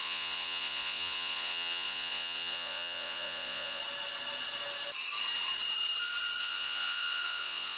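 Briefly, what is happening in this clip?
Band saw running and cutting into a walnut block, a steady high whine over a hiss.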